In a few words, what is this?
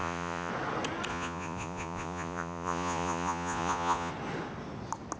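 squeaks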